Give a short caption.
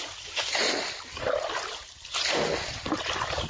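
Water being bailed out with a bucket to drain a pool.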